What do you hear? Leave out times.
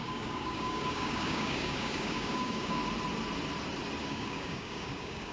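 Train running on the rails: a steady, heavy rumble with a thin, steady whine above it.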